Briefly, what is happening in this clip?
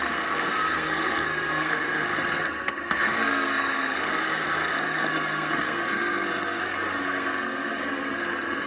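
Motorcycle under way on a wet road: the engine runs with its pitch rising and falling as it accelerates and shifts, under a steady rush of wind and tyre hiss.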